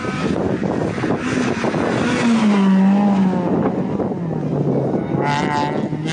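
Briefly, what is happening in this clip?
Rally car engine running hard at high revs, its pitch climbing and falling again several times.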